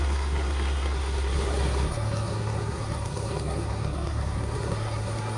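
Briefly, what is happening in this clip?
Rolls-Royce Avon jet engines of an English Electric Lightning running on the ground.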